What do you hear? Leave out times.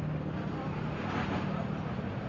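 Steady road traffic noise.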